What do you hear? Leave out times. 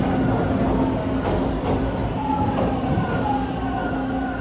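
Toronto TTC T1 subway train slowing to a stop at the platform: the steady rumble of the cars with a whine that falls in pitch as the train brakes.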